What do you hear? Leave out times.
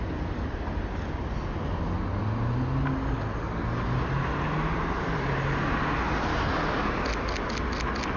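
City street traffic noise: vehicles running and passing.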